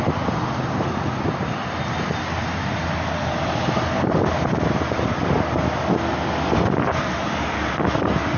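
Wind buffeting the microphone over a steady hum of road traffic, with several stronger gusts in the second half.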